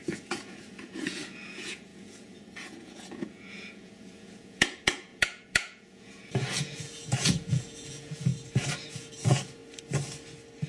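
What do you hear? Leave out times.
A metal spoon scraping and clinking against a stainless steel mixing bowl, with irregular knocks and scrapes, as flour is worked into riced potato to make lefse dough.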